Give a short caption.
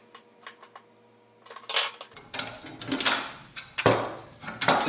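The pressed-steel body of a 1930s Marx toy dump truck being taken apart by hand tools. There are irregular metallic clicks, taps and scrapes as a pointed tool pries at the body tabs and pliers work them open. The clatter comes in busy spells.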